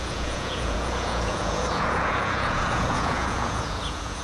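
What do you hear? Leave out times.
Outdoor ambience: wind rumbling on the microphone.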